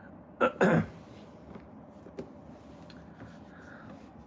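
A man clears his throat with two short coughs in quick succession, about half a second to a second in.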